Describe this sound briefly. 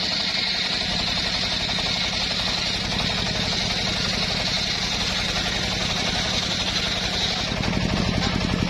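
Large homemade table circular saw running on its engine drive.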